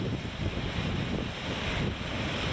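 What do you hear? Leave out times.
Sailboat rushing through open-ocean waves: the water hisses and foams along the hull, with wind buffeting the microphone in a low rumble.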